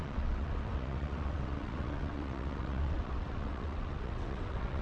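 Steady city street background noise: a continuous low rumble of traffic with no distinct events.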